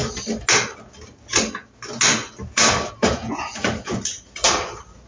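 Screwdriver-handled socket driver turning a screw into the sheet-metal back panel of an electric range: a string of sharp metallic clicks, roughly one or two a second and unevenly spaced, with faint scraping between them.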